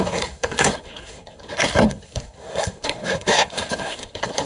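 Cardboard doll box being opened by hand: the end flap and inner cardboard insert slide and rub, with irregular scraping and a few sharper knocks, the loudest about a half and one and a half seconds in.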